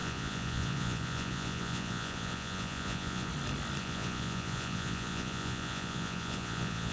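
Permanent-makeup machine running quietly with a single-needle cartridge: a faint steady hum, with soft ticks about twice a second as the needle is dotted into a practice pad to lay pixels.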